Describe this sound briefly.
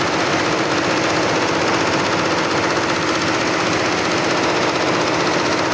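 Textile machine working striped cloth, running with a loud, rapid, even mechanical clatter.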